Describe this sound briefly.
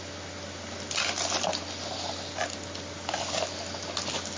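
Doll box packaging being handled and pulled apart: plastic and cardboard crinkling and crackling in many irregular clicks and rustles.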